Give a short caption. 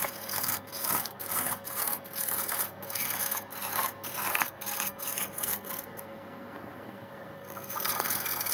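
Hand-held turning tool cutting into a large wooden disc spinning on a wood lathe.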